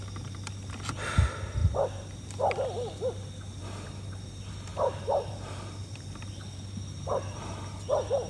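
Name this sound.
animal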